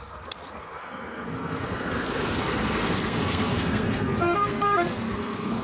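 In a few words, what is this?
road vehicle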